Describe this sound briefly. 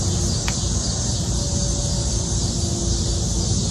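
Steady outdoor background of an insect chorus, an even high-pitched hiss of crickets or similar insects, with a faint low hum underneath.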